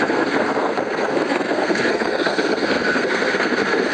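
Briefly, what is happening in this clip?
Steady engine and road noise of a vehicle moving along a dirt road.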